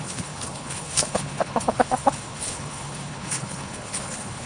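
Chicken clucking: a quick run of about ten short, low clucks between about one and two and a half seconds in.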